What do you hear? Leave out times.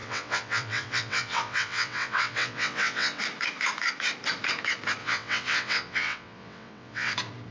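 A fork beating eggs in a stainless steel bowl.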